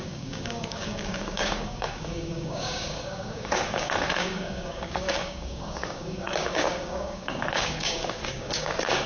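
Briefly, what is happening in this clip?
Plastic balls knocking and rattling in the tracks of a plastic tower-of-tracks cat toy as kittens bat at them.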